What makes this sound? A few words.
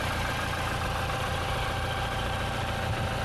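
diesel engine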